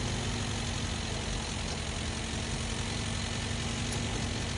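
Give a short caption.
A Toyota Land Cruiser FJ45's inline-six petrol engine running steadily on a jump start after 25 years standing.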